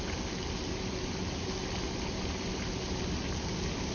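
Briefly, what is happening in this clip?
Steady rushing splash of a pond fountain's running water, with a faint steady hum underneath.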